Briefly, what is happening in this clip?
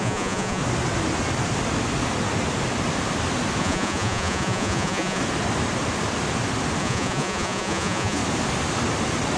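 Steady rushing of water cascading down a man-made rock waterfall, an even unbroken roar.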